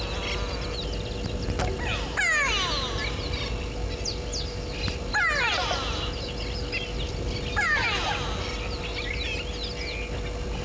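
A bird calling four times, about every three seconds; each call is a quick cascade of falling whistled notes.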